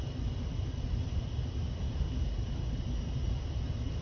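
Steady low machinery rumble with a few faint, steady high-pitched tones over it, the constant background drone of a ship's cabin.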